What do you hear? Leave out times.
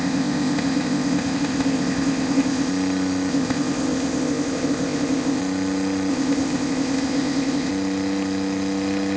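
Samson Switchblade flying car's engine running at a steady, high rpm during engine tuning.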